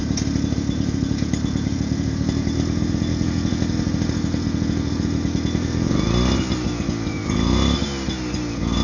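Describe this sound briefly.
Agria 4000S motor hoe's engine running steadily with a fast, even beat as the tiller is worked.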